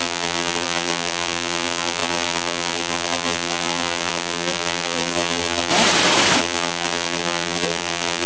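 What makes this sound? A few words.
waterfall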